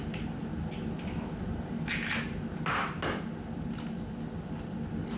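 Eggs being tapped and cracked open on the rim of a bowl: four sharp knocks and cracks between about two and three and a half seconds in, with faint clinks of kitchenware between.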